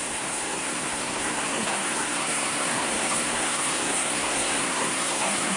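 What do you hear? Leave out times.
Steady rushing water noise.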